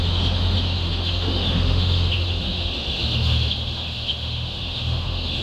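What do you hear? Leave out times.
A large flock of young Aseel chicks peeping continuously, with many high chirps overlapping into one dense chatter.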